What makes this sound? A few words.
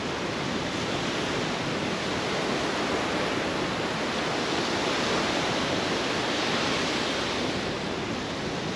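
ocean surf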